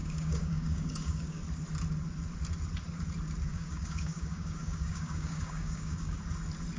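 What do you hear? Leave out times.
Steady low outdoor rumble with a faint hiss and scattered small ticks.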